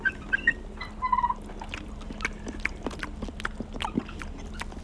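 A few short, high chirping calls in the first second and a half, then a man chewing an earthworm with wet, smacking clicks of the mouth.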